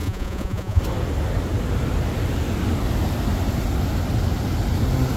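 Steady rushing rumble of a fast mountain stream pouring white over rocks into a pool.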